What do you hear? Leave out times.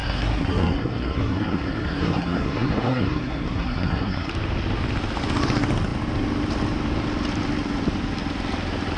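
Bajaj Pulsar NS motorcycle under way: engine running steadily with heavy wind noise on the microphone.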